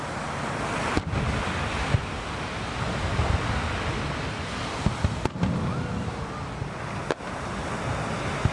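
Aerial fireworks shells bursting, a handful of scattered sharp bangs, over a steady loud wash of waves breaking on the shore.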